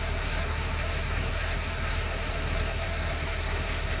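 LMTV's diesel engine idling steadily, heard from inside the cab, while the central tire inflation system is filling the tires after its air valve was reassembled correctly.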